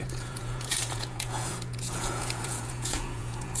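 Vacuum-sealed foil trading-card pack crinkling and crackling faintly as fingers pinch and pull at it, with scattered sharp ticks of the foil. The seal is tight and resisting being torn open.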